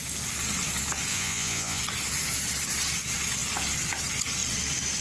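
Raw chicken pieces sizzling in hot oil with sautéed onion as a wooden spatula stirs them, with a few light scrapes of the spatula in the pan.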